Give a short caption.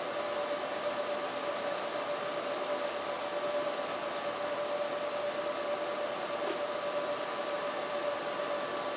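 Steady whirring hiss with a constant whine from a running welding machine during TIG tack welding of stainless steel, with a few faint metal clicks and taps.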